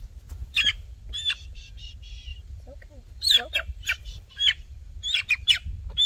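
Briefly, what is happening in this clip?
Cornish cross broiler chick giving loud, shrill distress calls while it is held and handled.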